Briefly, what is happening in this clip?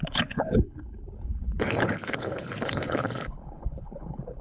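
Underwater camera going into the water: a few knocks and clatter.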